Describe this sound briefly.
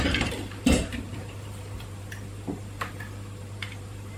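Light clicks and knocks of a small circuit board being handled in the plastic clamps of a PCB holder.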